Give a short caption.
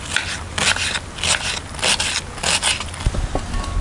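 Kitchen knife chopping onion on a wooden cutting board.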